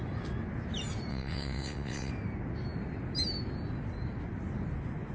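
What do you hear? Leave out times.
Ring-billed gulls giving short, high-pitched calls now and then.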